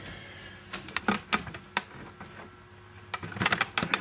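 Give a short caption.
Scattered sharp clicks, knocks and clinks of metal hand tools being handled between grinding passes.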